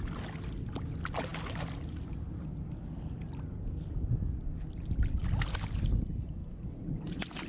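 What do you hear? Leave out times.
Water splashing in repeated short bursts as a hooked spotted seatrout thrashes at the surface beside a kayak, over a steady low rumble.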